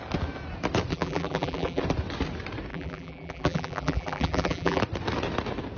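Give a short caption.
Fireworks display: a dense, continuous barrage of overlapping bangs and crackles from bursting shells, with no let-up.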